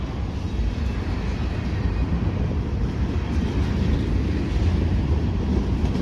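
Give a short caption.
CSX freight train cars, gondolas and covered hoppers, rolling past close by: a steady heavy rumble with the clatter of steel wheels on the rails.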